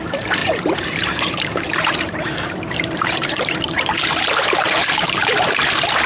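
Water splashing and sloshing around a large wels catfish held in shallow river water and released, the splashes getting louder from about three and a half seconds in as the fish kicks away.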